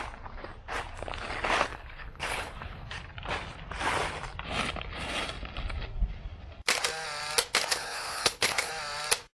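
Footsteps crunching through a thick layer of dry fallen magnolia leaves, irregular crunches a few per second. About six and a half seconds in, a louder, different sound with wavering tones and several sharp clicks cuts in abruptly.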